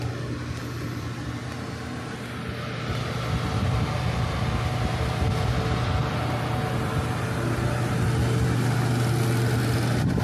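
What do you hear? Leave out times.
Outdoor ambience: a steady low hum.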